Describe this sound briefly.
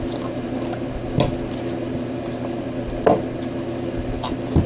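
Hands unwrapping and opening a sealed box of trading cards: the wrapper and cardboard rustle and tear.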